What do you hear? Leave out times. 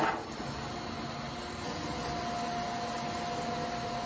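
CNC lathe running with coolant spraying: a steady machine noise with a steady whine and a hiss.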